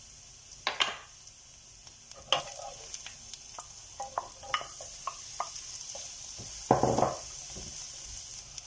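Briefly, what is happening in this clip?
Food frying in oil in a nonstick frying pan, a steady sizzle with a wooden spoon stirring and knocking against the pan in quick clicks.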